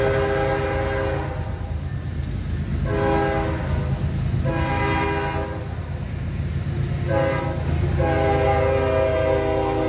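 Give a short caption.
Locomotive air horn, a Nathan K5HL five-chime, blowing a series of blasts for the grade crossing: a long one, two shorter ones.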